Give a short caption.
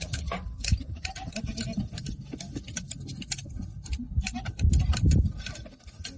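Goats bleating now and then over a steady patter of small clicks from shears cutting goat hair, with irregular low bumps.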